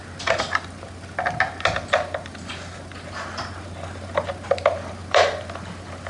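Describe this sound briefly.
Irregular sharp clicks and taps of hard plastic as a cordless phone's base unit is handled and turned over while being taken apart, coming in small clusters.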